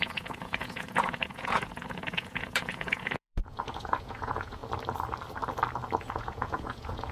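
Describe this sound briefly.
Chicken pieces simmering in liquid in an uncovered pan, bubbling with many small pops and crackles.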